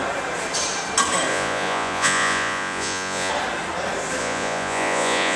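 Gym room background: indistinct voices, with two sharp clinks about one and two seconds in.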